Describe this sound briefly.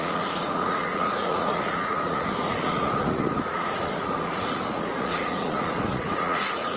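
Boeing 747-400 freighter's four turbofan engines running loud and steady as the jet rolls along the runway, a constant high fan whine riding over the jet rush.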